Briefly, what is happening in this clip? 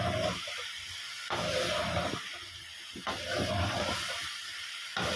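Metal spatula stirring and scraping cauliflower and potatoes around a metal pot while they fry, sizzling, in oily masala gravy.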